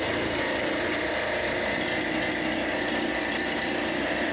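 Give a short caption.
Countertop Waterpik water flosser's pump running steadily.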